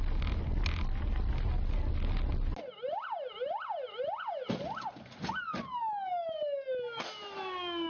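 Loud rumbling vehicle noise cuts off suddenly about two seconds in. An emergency vehicle siren follows: it rises and falls quickly about four times, then sounds one long tone that falls steadily in pitch, with a few sharp clicks in between.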